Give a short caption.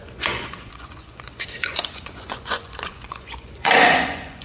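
Crystal mud slime squeezed out of a soft plastic tube by hand: irregular squelches and crackles.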